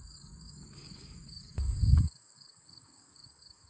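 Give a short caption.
A steady chorus of insects chirring in two high, finely pulsing bands.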